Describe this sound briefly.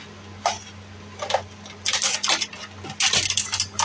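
Hard plastic clicking and rattling as a Buzz Lightyear action figure is handled and its blue plastic shield is fitted onto the arm. A few single clicks come first.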